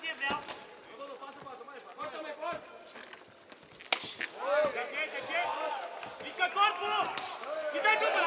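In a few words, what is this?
ringside shouting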